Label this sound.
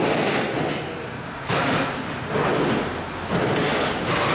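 thud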